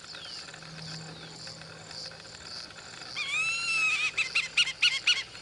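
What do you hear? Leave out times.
Wild bird sounds in several clips. First a male chestnut-bellied seed finch (curió) sings a long run of quick whistled notes.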